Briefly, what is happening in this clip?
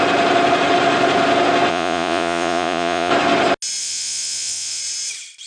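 Metal lathe running steadily through a roughing cut on a steel shaft, a carbide WNMG insert taking about 40 thousandths at 5 thousandths per rev, with a steady hum and a held mid-pitched tone.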